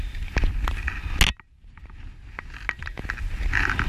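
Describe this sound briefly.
Wind rumbling on an action camera's microphone.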